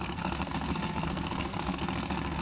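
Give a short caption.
ProCharger F-1X supercharged Hemi V8 of an X275 drag-radial Dodge Challenger running steadily at the starting line.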